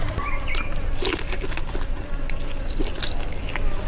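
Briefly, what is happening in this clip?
A person chewing and biting grilled pig head meat and skin up close.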